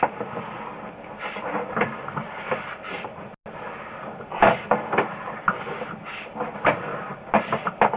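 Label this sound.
sewer camera cable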